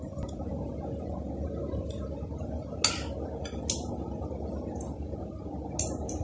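Metal spoon and fork clinking lightly against a glass bowl and the serving tray while food is spooned out, a handful of short clinks spaced irregularly over a low steady room hum.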